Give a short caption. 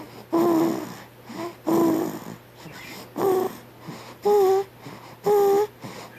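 Newborn baby's sleep noises.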